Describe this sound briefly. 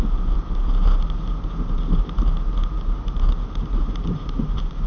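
Steady low road and engine rumble inside a car moving at road speed, picked up by the action camera's built-in microphone. Faint scattered ticks run through it.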